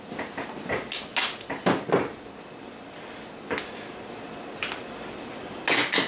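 Black duct tape pulled off the roll in a few short rips about a second in, then a louder rip from the roll near the end.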